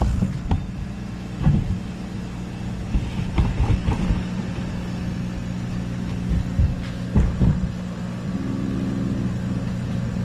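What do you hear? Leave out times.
OMTech 80 W CO2 laser cutter switched on, running with a steady low hum, with several knocks from the camera being handled.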